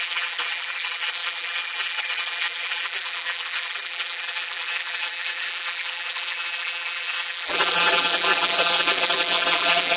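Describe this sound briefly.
Die grinder running at high speed, its stone grinding the steel wheel of a running roller mill to true it: a steady high whine over a grinding hiss.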